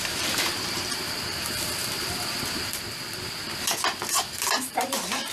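Food sizzling in a hot wok over a wood fire, a steady frying hiss. About three and a half seconds in, a quick run of clicks and knocks as a metal spoon scrapes spoonfuls from a bowl into the wok.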